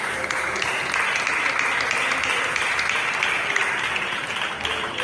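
Congregation applauding, with sharp claps at a steady rate of about three a second over the general applause.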